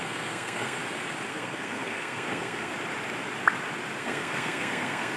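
Shallow stream water flowing steadily over stones, an even rushing, with one brief sharp click about three and a half seconds in.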